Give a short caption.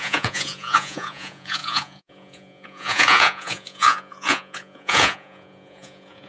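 Freezer frost being bitten and chewed close to the microphone.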